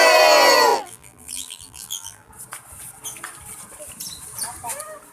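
Loud overlapping voices, like a crowd of shouting children, that cut off sharply about half a second in. Then a quiet outdoor background with faint clicks and a few faint chirps.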